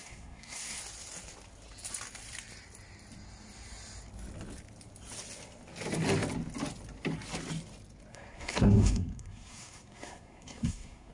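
Footsteps crunching over rubble and broken floor tiles, with scattered knocks and one loud, low thump about nine seconds in.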